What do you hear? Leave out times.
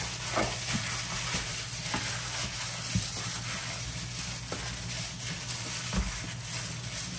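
Plastic-gloved hand rubbing olive oil and wet seasoning over a raw whole chicken: a soft, wet rubbing and smearing with scattered light taps.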